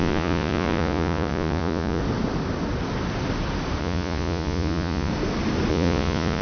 淺水灣海濱公園, New Taipei City - the waves and the aircraft
The sound of the waves ahead, aircraft flying through
Rode NT4+Zoom H4n
New Taipei City, Taiwan, 25 June, 11:09